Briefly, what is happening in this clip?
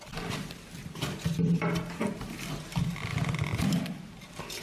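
Sharp clicks, taps and knocks of metal and plastic speaker parts being handled as an old speaker is taken apart by hand, with a small blade scraping and prying around the speaker's magnet.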